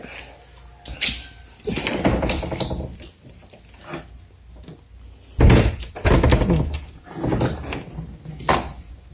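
Irregular knocks, thuds and scrapes in a small room, the loudest thud about five and a half seconds in.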